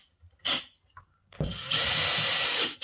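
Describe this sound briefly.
Cordless drill driving screws to fix the back rail of a timber base frame down.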